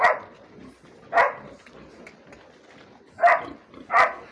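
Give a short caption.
An animal giving five short, sharp calls.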